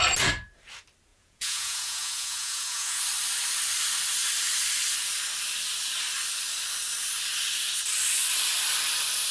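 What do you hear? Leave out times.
Rough scraping and rubbing on an old rusty cleaver.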